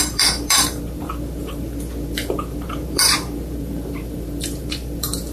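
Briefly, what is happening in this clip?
Metal spoon clinking against a plate as food is scooped up.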